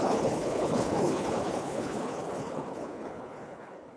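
Rushing, surf-like wash of noise, like a wave running up and fading, that dies away steadily over about four and a half seconds. A held tone cuts off right at the start.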